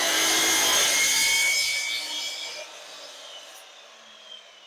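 12-inch miter saw blade cutting down into a flat sheet of plywood, loud for nearly three seconds. Then the motor winds down, its pitch falling as it fades. The board is too wide for a miter saw to cut through.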